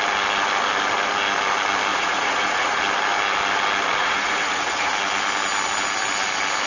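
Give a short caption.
Parkside PFBS 160 B2 rotary multi-grinder spinning a thin cut-off disc at high speed and cutting through a piece of plastic: a steady high whine.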